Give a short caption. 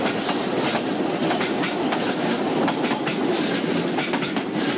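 Narrow-gauge passenger train rolling past close by, its wheels clattering over the rail joints in a steady stream of clicks.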